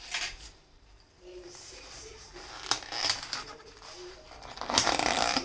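Clear plastic takeaway container being handled and its hinged lid prised open: short crackles and clicks of thin plastic, loudest about four and a half seconds in as the lid comes free.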